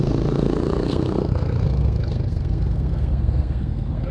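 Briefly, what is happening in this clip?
Drag race car's engine running at idle, loud and steady.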